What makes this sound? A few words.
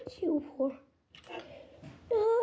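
LEGO bricks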